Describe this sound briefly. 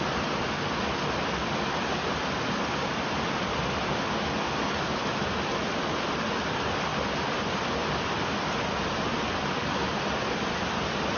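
Small mountain-stream waterfall pouring into a rocky pool: a steady, unbroken rush of water.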